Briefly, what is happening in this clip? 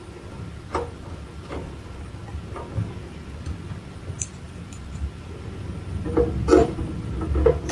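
Light, scattered clicks and ticks of screws and a Phillips screwdriver against the UPS's metal back panel as the back screws are re-secured.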